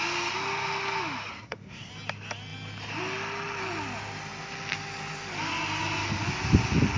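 Huina remote-control toy excavator's small electric motors whining as the boom, arm and bucket move, the whine starting and stopping and gliding up and down in pitch, with a few clicks about one and a half seconds in. Near the end the bucket crunches into dry sticks and brush with a crackle of knocks.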